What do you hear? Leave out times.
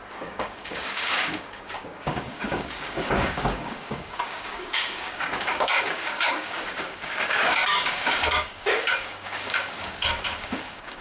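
Packaging rustling, and chrome and metal office-chair parts clinking and clanking as they are unwrapped and set down.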